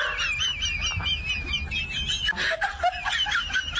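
A high-pitched, rapidly wavering scream of 'ahh', sounding sped-up and comic. It breaks off about two and a half seconds in and starts again.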